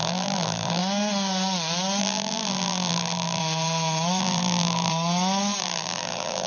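Two-stroke chainsaw at high revs cutting through logs, its engine note dipping and recovering several times as the chain bites under load, then falling away about five and a half seconds in as the throttle eases off.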